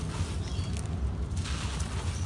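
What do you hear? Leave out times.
Dry, gritty sand-and-grit blocks crushed and crumbled in gloved hands: crunching and grains pouring and hissing down, in bursts with short pauses, over a low rumble.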